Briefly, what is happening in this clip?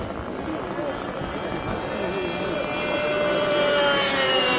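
Small engine of a radio-controlled powered-parachute model running in flight.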